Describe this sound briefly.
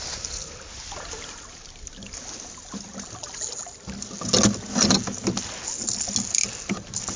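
Fishing tackle being handled in a metal boat: a spinning reel being worked and gear clicking and knocking against the hull.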